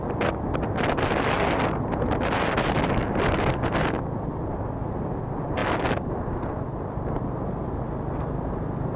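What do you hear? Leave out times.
Motorcycle engine running at a steady cruise.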